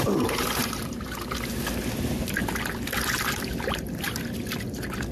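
Light, irregular clicks and rustles of hands handling a tangled fishing rig, after a short louder sound just at the start.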